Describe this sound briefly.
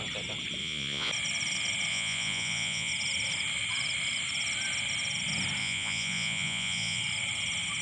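Nighttime chorus of frogs and insects.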